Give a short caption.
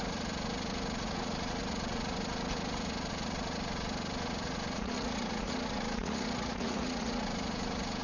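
Four-stroke glow engine of a NexSTAR 46 RC plane running on the ground.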